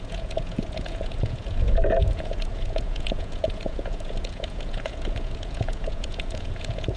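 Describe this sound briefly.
Underwater ambience picked up through a GoPro's waterproof housing: a steady crackle of fine clicks, with three louder gurgling, pouring-water bursts.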